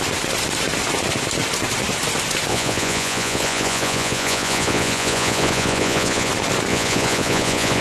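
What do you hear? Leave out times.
Steady rain falling on garden foliage, a dense patter of drops.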